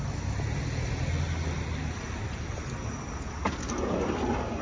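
A car driving by in the parking lane, its engine a low steady rumble that eases after about two and a half seconds, with a sharp click near the end.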